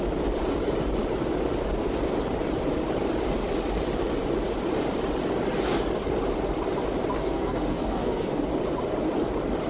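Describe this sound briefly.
Class 66 diesel locomotive heard from its cab at speed: its two-stroke V12 diesel engine running steadily under power together with wheel-on-rail noise.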